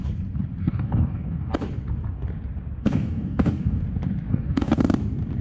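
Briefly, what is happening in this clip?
Fireworks display: a dense, continuous low rumble of shells launching and bursting, broken by sharp, loud bangs about a dozen times.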